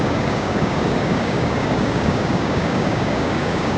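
A muddy river in flood, its fast brown water rushing past with a loud, steady noise.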